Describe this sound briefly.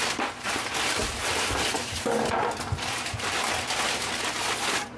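Crinkling plastic wrapping and styrofoam glider parts rubbing and knocking as they are handled and laid on a wooden desk.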